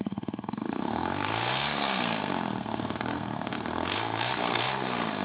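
A sport-styled motorcycle's engine, fitted with a baffle exhaust, idling with an even pulsing beat. About half a second in it is revved up and down several times, the pitch rising and falling with each blip of the throttle.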